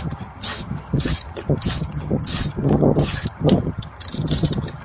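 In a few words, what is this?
ratchet wrench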